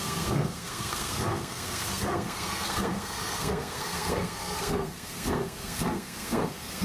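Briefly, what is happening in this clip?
Sound-fitted model steam locomotive starting a heavy train.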